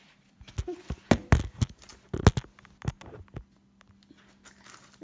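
A run of irregular knocks and thumps, about a dozen over three seconds, the loudest about one and a half and two and a half seconds in, followed by fainter small knocks.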